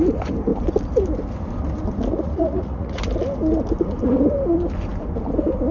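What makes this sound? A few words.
pigeon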